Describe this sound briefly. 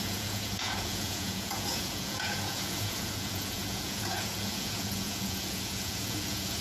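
Modaks deep-frying in hot oil in a metal kadhai, a steady sizzle.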